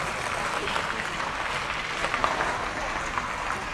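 Hands clapping: a steady, dense run of applause.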